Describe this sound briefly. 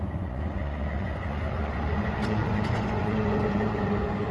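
Heavy diesel trucks driving past one after another: a car-hauler tractor-trailer, a dump truck and a lowboy trailer carrying a telehandler. The engines run and the tyres hum on the road. The sound changes abruptly a few times.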